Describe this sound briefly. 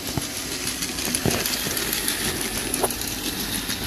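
Battery-powered toy train set running on plastic track.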